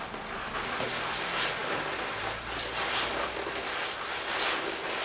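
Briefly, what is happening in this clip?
Rustling and swishing of a leather jacket and a satin dress rubbed together, in repeated swishes over a steady hiss.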